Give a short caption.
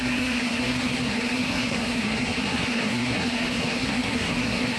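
A steady low mechanical hum, unchanging throughout.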